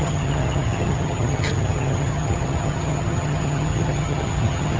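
Crickets trilling, one steady, unbroken high note over a low, steady background rumble, with a couple of faint clicks.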